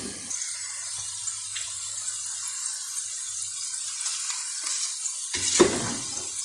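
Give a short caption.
Potato strips deep-frying in a pan of hot oil, a steady hiss. A metal skimmer scrapes and knocks against the pan in two bursts as fries are lifted out.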